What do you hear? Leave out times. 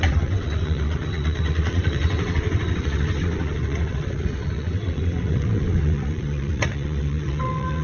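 Street traffic: a steady low rumble of motor vehicle engines.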